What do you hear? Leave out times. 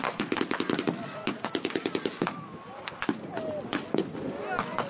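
Blank-fire gunfire from a First World War battle reenactment: scattered rifle shots mixed with rapid strings of shots, going on continuously with short lulls.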